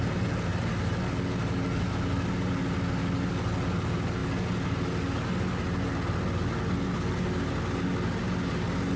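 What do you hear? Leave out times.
New Idea 705 Uni System forage harvester with a Uni Chopper and corn head running under load as it cuts and chops standing corn for silage: a steady drone of engine and chopper.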